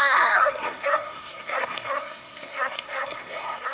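Ibizan hound yelping in a rapid string of short, high cries that rise and fall in pitch, loudest at the start. It is the excited yelping of a coursing hound held back and eager to chase.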